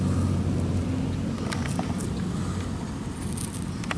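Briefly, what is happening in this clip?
Scattered short scrapes and crunches of gravel and sand being handled, over a steady low hum.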